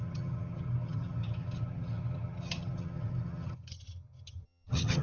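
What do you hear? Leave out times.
Old silicone sealant being scraped off a marble shower kerb.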